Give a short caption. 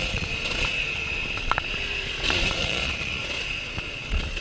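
Dirt bike engine being ridden hard on a trail, its pitch rising and falling over and over as the throttle is worked and gears change. Wind rush and a few sharp knocks from the bike hitting bumps run along with it.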